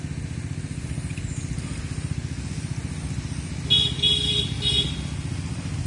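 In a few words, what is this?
cast net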